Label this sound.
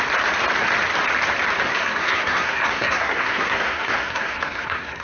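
applause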